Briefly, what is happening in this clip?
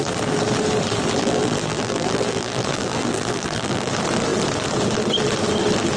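Outdoor sports-field ambience: a steady noise bed with faint distant voices and a faint hum that comes and goes.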